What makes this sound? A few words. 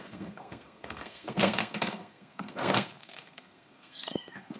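kitten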